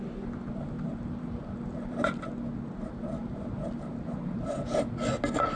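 A spoon scraping thick whipped dalgona coffee out of a stainless steel milk pitcher onto a glass of milk, quiet and rubbing, with a sharp tap about two seconds in and light clicks of the spoon near the end.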